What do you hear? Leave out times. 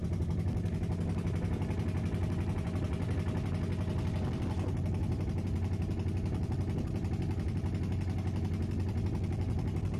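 A wooden river boat's engine running steadily, a constant low drone with no change in speed.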